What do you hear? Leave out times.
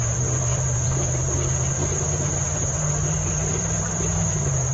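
Insects droning steadily in one high continuous tone.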